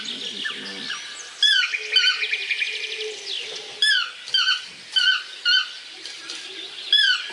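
Yellow-throated (chestnut-mandibled) toucan calling: a series of short calls that rise and then drop, repeated about every half second to second from about one and a half seconds in. Other birds chirp and trill behind it.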